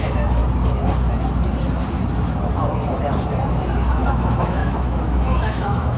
Loschwitz, Dresden, Deutschland - ropeway, Standseilbahn
ropeway ride from Dresden Loschwitz to Weisser Hirsch
(Sony PCM D50)